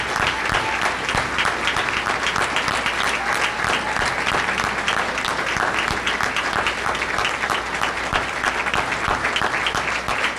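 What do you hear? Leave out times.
A standing crowd applauding.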